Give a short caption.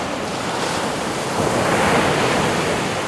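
Small waves breaking and washing up a sandy beach.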